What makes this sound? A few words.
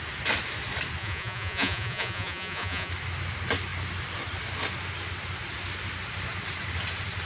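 clicks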